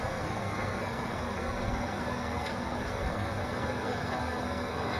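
Mercedes-Benz E-Class sedan's engine idling steadily, a low even hum with no change in speed.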